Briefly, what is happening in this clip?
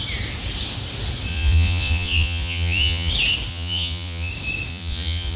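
Several songbirds singing faintly, a steady stream of short chirps and quick down-slurred notes.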